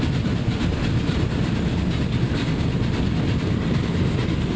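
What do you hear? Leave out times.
Steam locomotive Ol49-59 running at speed, heard from its footplate as a steady loud din.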